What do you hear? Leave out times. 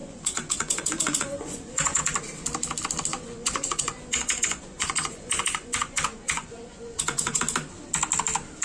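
Keys being pressed on a T-Dagger Naxos T-TGK310 mechanical keyboard with clicky Outemu Blue switches.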